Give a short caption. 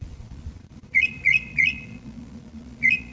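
Songbird singing, which the uploader takes for a gray catbird.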